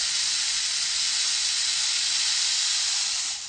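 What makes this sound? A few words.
lead shot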